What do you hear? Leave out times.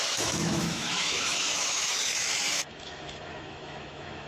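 Small electric motors of toy remote-control cars whirring steadily as they drive.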